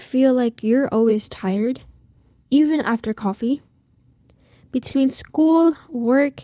Sound effects > Objects / House appliances
PulseFuel Gummies
A short spoken commercial script recorded for a student media project. Clear English narration intended for promotional or marketing use.
marketing, studio, reading, voice, clear, narration, promo, spoken, voiceover, commercial, script, advertisement, english, female, word